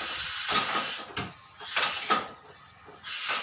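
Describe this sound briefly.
Air hissing from a truck-tyre changing machine as its arm is worked down onto the tyre.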